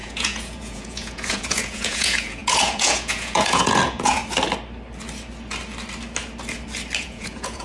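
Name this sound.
plastic buckets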